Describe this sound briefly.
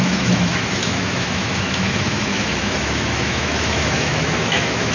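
Steady rain falling.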